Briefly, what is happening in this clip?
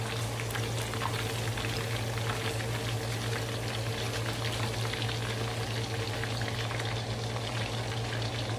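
Coated chicken pieces deep-frying in hot oil in a wok: a steady crackling sizzle, with a couple of faint clicks.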